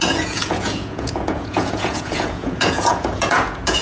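Metal spoon stirring a thick masala in a stainless steel kadai, scraping and clinking against the pan in irregular strokes. The loudest knock comes about three and a half seconds in.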